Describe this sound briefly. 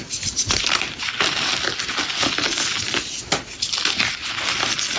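Reformed gym chalk being crushed by hand, fingers squeezing dusty, powdery chalk chunks into a crunchy crumble. A dense run of crunches and crackles.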